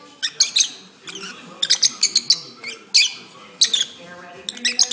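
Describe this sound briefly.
A pair of peach-faced lovebirds chattering and singing: quick clusters of shrill chirps and squeaks that come in bursts with short pauses between them.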